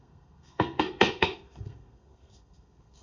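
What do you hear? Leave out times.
Short, sharp knocks of kitchenware being handled on a wooden table.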